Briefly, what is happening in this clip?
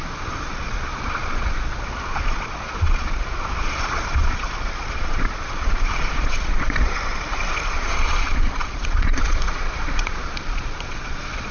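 Water sloshing around wading legs, with wind rumbling on the microphone.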